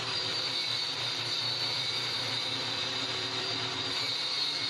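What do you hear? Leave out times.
A power tool's electric motor running steadily: a constant low hum under a high whine, with no change in speed.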